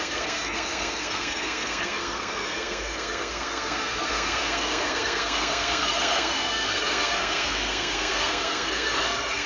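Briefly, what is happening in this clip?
Handheld hair dryer blowing steadily during a blow-dry with a round brush. Its rush of air swells and eases slightly as it is moved along the hair.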